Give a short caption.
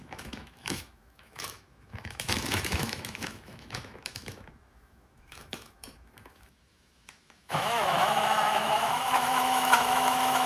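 Fruit clicking and rustling into a Ninja personal blender cup.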